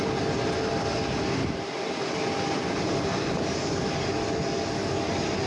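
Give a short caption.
Airbus A330-900's Rolls-Royce Trent 7000 turbofans running at taxi power as the airliner rolls past: a steady jet rumble with a steady droning hum on top.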